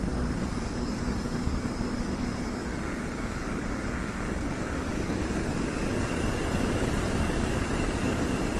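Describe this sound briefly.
Wind rushing over a camera riding on an E-flite Pitts electric model biplane in flight, with the motor and propeller whining steadily underneath.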